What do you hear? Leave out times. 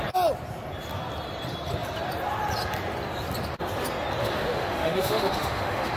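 Indoor volleyball rallies in a large, busy hall: a constant hubbub of players' calls and spectators' voices, with sharp ball hits and short sneaker squeaks on the sport court.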